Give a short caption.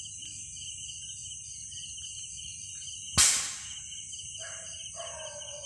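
Dawn ambience at a lake.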